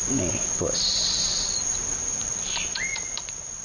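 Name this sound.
insects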